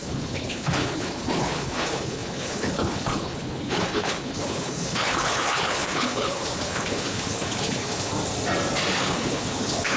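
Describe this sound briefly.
Kitchen work sounds: a tap running steadily.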